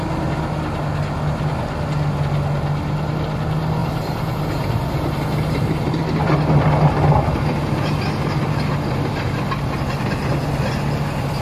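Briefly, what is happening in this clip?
Heavy diesel engines of a Komatsu PC330 excavator and a Kamaz dump truck running steadily while the excavator digs and tips dirty snow and rubble.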